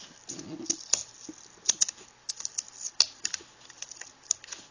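Fingers picking and scraping at sticky label residue on a plastic laptop palm rest: an irregular string of sharp clicks and scratches.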